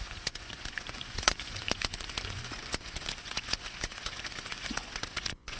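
Sliced potatoes frying in oil in a large pan over a wood fire, sizzling with a dense, steady patter of sharp pops and crackles.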